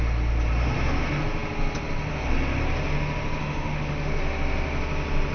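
John Deere 8210 tractor's six-cylinder diesel engine and drivetrain running steadily while driving in gear, heard inside the cab. The low hum shifts about a second in, and there is a single click about two seconds in.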